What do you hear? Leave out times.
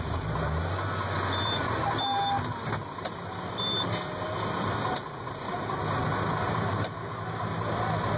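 Tractor engine running, heard from inside the cab, its note shifting up and down several times as the engine speed changes.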